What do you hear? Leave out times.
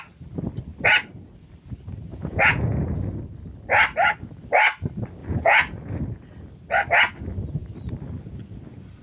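Jackals yipping: about a dozen short, sharp, high calls at irregular intervals, some in quick pairs, over a low rumble.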